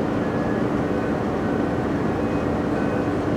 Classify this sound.
Soundscapes > Urban